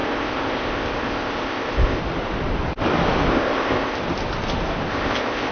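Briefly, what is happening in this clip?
Steady rushing of a river flowing over rocks.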